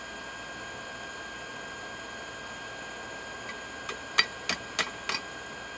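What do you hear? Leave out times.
Forge air blower running with a steady hum.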